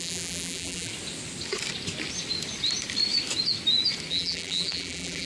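A small songbird chirping in quick, short, high notes over a quiet riverbank background, with a few sharp clicks in between, the loudest near the end.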